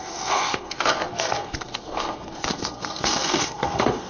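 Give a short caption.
Foil wrappers of 2013 Bowman Chrome baseball card packs being torn open and crinkled by hand, with cards handled and shuffled: a run of short sharp crackles and rustles.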